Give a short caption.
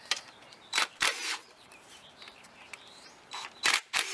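Irregular sharp metallic clicks and clinks of hand tools and bolts as the valve cover bolts are worked loose, with a few short rasping bursts of tool noise.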